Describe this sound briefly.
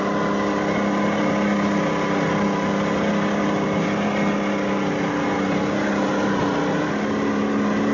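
Speedboat engine running steadily at speed over the rush of its churning wake.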